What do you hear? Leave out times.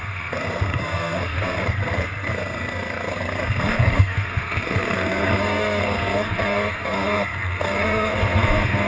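Dirt bike engine heard from the rider's helmet camera, its pitch rising and falling over and over as the rider accelerates and backs off along the trail.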